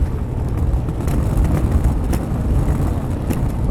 Red River St, Austin, TX, USA - USA Luggage Bag Drag #10 (Night)
Recorded as part of the 'Put The Needle On The Record' project by Laurence Colbert in 2019.
Texas, United States, 1 October 2019